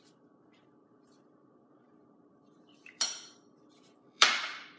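Two sudden clatters of cups and plates being handled on a stone countertop, about a second apart, the second louder and trailing off for a moment.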